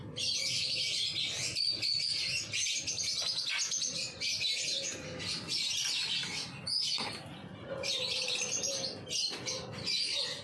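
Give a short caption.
A flock of small caged aviary birds chirping and chattering non-stop in a dense, high-pitched din. Scattered clicks and knocks from the cage being handled.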